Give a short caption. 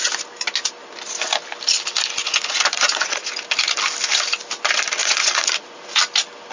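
Unboxing a printer: scissors cut the carton's tape.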